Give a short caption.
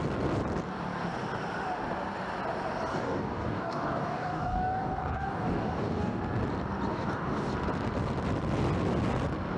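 Go-kart running at speed, heard from the driver's seat, its pitch rising and falling through the corners, with several short high squeals along the way.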